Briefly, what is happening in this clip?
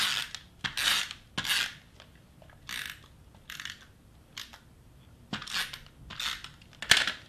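Stiff cardstock being handled, pressed and slid over a cutting mat: about a dozen short rustling scrapes with a few sharp clicks between them.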